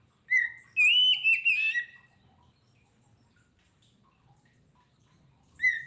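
Oriental magpie-robin (kacer poci) singing: two loud groups of whistled, sliding notes, one about half a second in and one near the end.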